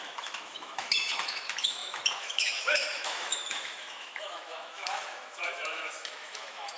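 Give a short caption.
Futsal being played in a reverberant sports hall: sneakers squeaking in short, high chirps on the wooden floor, the ball thudding off feet and the floor, and players calling out.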